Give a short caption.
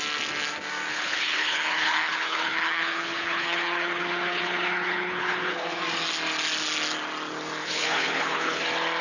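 Several historic single-seater formula racing cars accelerating hard at high revs. Their engine notes climb in pitch and drop back at each upshift, several times over, with more than one engine heard at once.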